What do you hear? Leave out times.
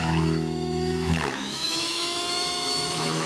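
Radio-controlled helicopter in aerobatic flight, its motor and rotor whine rising and falling in pitch.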